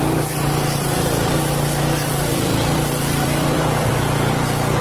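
A 13 hp stump grinder's engine running steadily while its toothed cutting wheel grinds into a tree stump: a constant engine drone under the noise of wood being chewed into chips.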